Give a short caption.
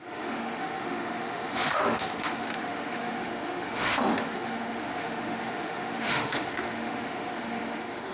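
Steady hum of the robot arm and lab equipment, broken by a few loud knocks of a thrown ball striking the robot's plastic basket and the table.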